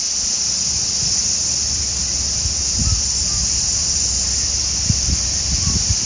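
A steady high-pitched insect chorus, with a few soft low thumps scattered through it.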